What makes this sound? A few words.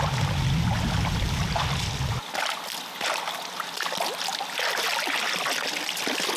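wading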